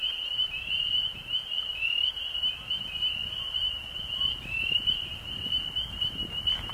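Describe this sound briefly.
A chorus of frogs calling from a marsh: many short, slightly rising, high calls overlapping in a continuous run, over a low rumble.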